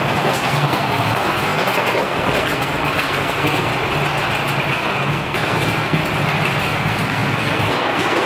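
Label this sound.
subway train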